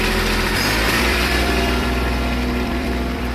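Compact tractor engine running steadily, then revving up about half a second in as the throttle is opened and holding at the higher speed. The higher engine speed gives the spreader's hydraulics more flow.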